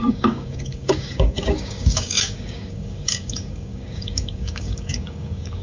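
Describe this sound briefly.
Chopstick poking down into a glass mason jar packed with dressed tomato, cucumber and onion slices: scattered light clicks and knocks against the glass with soft squishes of wet vegetables.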